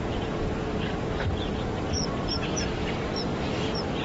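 A bird calling outdoors: faint chirps at first, then a run of short, sharp high-pitched chirps repeated every third to half a second from about two seconds in. A steady low hum runs underneath.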